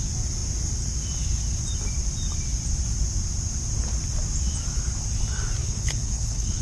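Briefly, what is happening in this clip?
Insect chorus in summer: a steady high-pitched drone over a constant low rumble, with a faint tick now and then.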